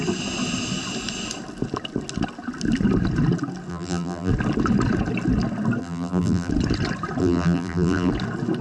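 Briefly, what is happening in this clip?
Scuba diver breathing through a regulator underwater.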